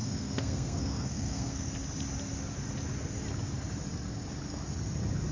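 Steady low rumble of running engines, with a steady hum that fades out about halfway through, a high hiss and faint distant voices.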